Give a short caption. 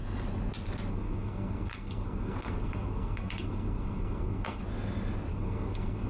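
Eating sounds of crab and other seafood being cracked and picked apart by hand, with chewing and scattered shell crackles, over a steady low hum.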